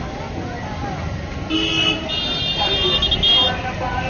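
Vehicle horn honking twice, a short high-pitched blast followed by a longer one of about a second and a half, over the murmur of a street crowd's voices.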